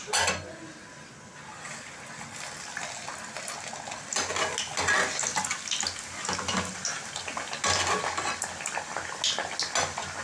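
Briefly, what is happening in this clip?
Aloo kachori deep-frying in hot oil in a kadai on a lowered flame: a faint, steady sizzle with scattered crackles, and a few light clicks of the spatula or pan.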